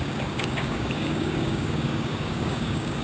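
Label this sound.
insect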